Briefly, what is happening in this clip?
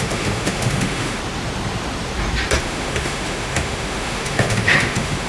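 Light typing on a MacBook laptop keyboard: soft, irregular key clicks, with a few harder taps standing out.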